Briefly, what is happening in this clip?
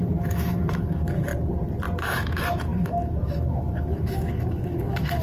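Small zippered fabric pouch being unzipped and opened by hand: faint scraping, rustling and light clicks.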